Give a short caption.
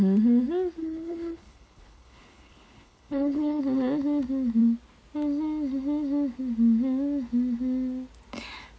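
A young woman humming a tune in three phrases, stepping between held notes.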